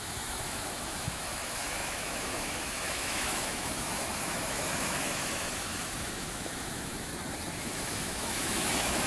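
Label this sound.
ocean waves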